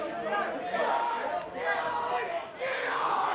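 Several voices shouting and calling out, with the loudest, most strained shout about two and a half seconds in.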